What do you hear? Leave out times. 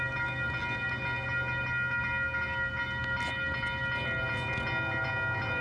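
Railway level crossing warning bell ringing steadily.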